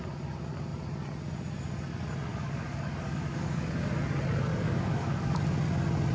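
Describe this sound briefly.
A motor vehicle engine running steadily.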